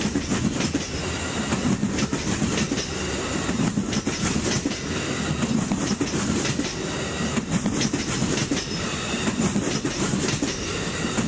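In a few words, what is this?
passenger train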